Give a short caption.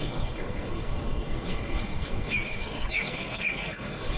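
Small birds chirping and singing in repeated short trills.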